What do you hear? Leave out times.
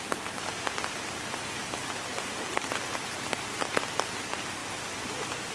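Steady rain falling on shallow standing water and wet ground, a constant hiss with many individual drops hitting sharply.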